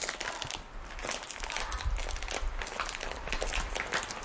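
Plastic Milo powder bag crinkling as it is handled, a run of irregular crackles.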